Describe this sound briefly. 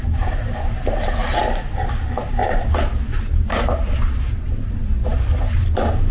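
Scattered light plastic clicks and taps as the parts of a reusable respirator mask are handled and fitted together, over a low steady hum.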